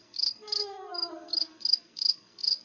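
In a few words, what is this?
cricket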